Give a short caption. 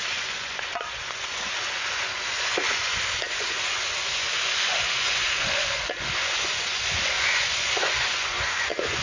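Chicken and broad beans sizzling in a metal pot over a wood fire, a steady hiss, with the slotted spatula scraping and knocking against the pot as the pieces are stirred.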